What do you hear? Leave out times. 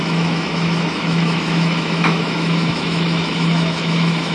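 Steady low hum over a faint outdoor hiss.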